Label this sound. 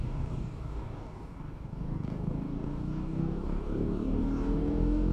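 motorcycle engine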